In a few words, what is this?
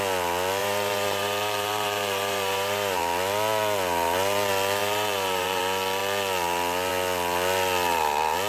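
chainsaw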